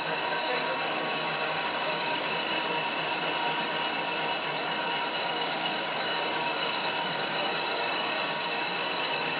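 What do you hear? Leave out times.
Tezsan Doruk CNC lathe running, with a steady mechanical whine of several high, constant tones.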